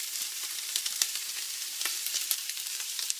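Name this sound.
frying vegetables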